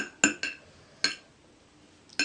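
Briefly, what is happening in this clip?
Metal cutlery, a fork and knife, clinking and scraping against plates while cutting and eating: about eight or nine sharp, ringing clinks at irregular intervals.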